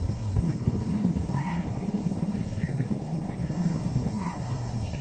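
Several birds chirping, with short arched notes repeating every second or so, over a steady low rumble that grows louder about half a second in.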